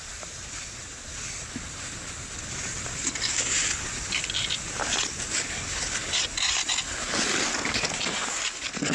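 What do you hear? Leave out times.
Cross-country skis sliding over snow in ski tracks: a steady hiss of the glide.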